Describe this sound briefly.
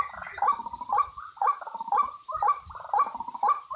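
White-breasted waterhen (ruak-ruak) calling.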